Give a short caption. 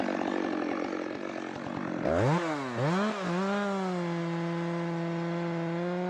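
Stihl MS 462 two-stroke chainsaw cutting into a spruce trunk at full throttle, its pitch sagging and recovering again and again as the chain loads up in the cut.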